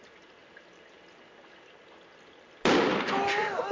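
A 2-litre plastic soda bottle bomb of toilet bowl cleaner and aluminium foil bursting with a single sudden loud bang about three seconds in, blown apart by the gas pressure built up inside. Shouts of surprise follow at once.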